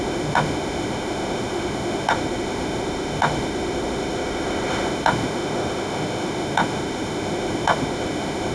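Six single clicks of a computer mouse button, spaced unevenly a second or two apart, over a faint steady room hum.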